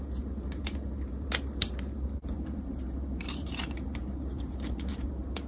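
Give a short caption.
Small 3D-printed plastic figure parts clicking and snapping as they are handled and fitted together: scattered sharp clicks.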